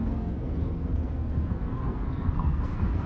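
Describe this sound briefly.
City street traffic: car engines running and passing, with a steady low hum of vehicles.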